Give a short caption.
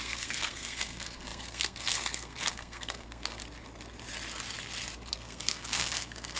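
Plastic trading-card pack wrappers crinkling and tearing as football card packs are opened and handled.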